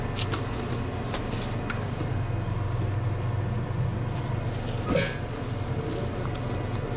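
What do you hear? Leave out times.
Sandwich-line work at a fast-food counter over a steady hum of kitchen equipment: light clatter of utensils and containers.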